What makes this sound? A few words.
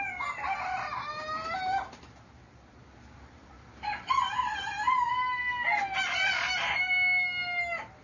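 bird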